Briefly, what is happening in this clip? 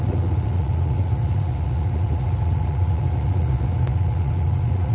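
A small passenger boat's engine running at a steady speed, heard from on board as a constant deep hum.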